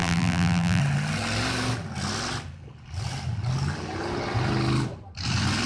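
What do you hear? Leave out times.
Engines of several full-size demolition derby cars revving hard, their pitch rising and falling as they drive and push, over a loud steady noise.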